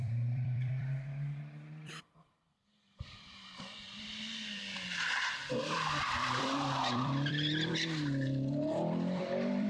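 A rally car's engine revving with rising pitch as it pulls away from a hairpin, cut off about two seconds in. A BMW E30 rally car then comes in, its tyres squealing as it slides through the hairpin while the engine revs up and down, and accelerates away, fading near the end.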